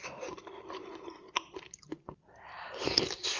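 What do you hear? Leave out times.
Close-miked eating of a saucy prawn and potato seafood boil: wet chewing, biting and sharp mouth clicks, coming in bursts with short pauses between.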